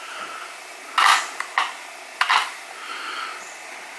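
Tweezers clicking against the metal parts of a Seiko 7548 quartz watch movement while the hacking lever is worked loose: a few small, sharp clicks, the clearest about a second in and two and a half seconds in.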